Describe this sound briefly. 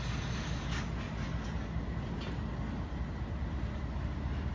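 GE U20 diesel-electric locomotive pulling a passenger train out of the station, its diesel engine running steadily under power with a deep hum, as the coaches roll past on the rails.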